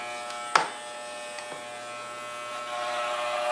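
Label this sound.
pet clipper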